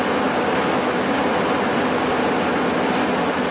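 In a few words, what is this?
truck engine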